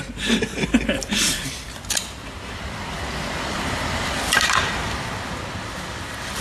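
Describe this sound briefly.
Chicken skin frying in a pan over a rocket stove with a steady low sizzle.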